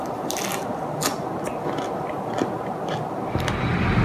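Biting into and chewing a raw Swiss chard leaf wrapped around tomato: a string of small, irregular crisp crunches, the loudest about half a second and a second and a quarter in. A low steady background hum comes in near the end.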